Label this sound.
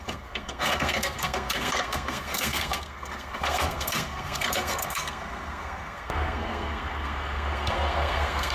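car door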